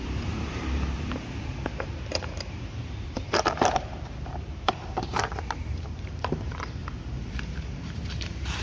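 Plastic clicks and clattering as the air filter cover of a Makita EK7651H power cutter is taken off and the filter element lifted out, loudest in a short burst of clatter about three seconds in, with a sharp click a second later.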